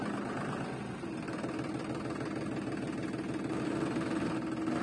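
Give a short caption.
Tractor engine running steadily with a fast, even chugging.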